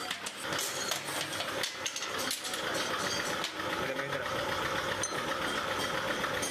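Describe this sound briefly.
Workshop machinery running steadily, with scattered sharp metallic clicks and clinks from small steel brake-shoe parts being handled.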